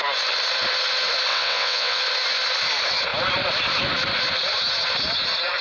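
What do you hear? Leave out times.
Shortwave world receiver tuned to 7.085 MHz.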